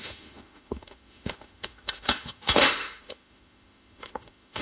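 Hard plastic toys being handled: scattered light clicks and knocks, with one louder knock a little before three seconds in.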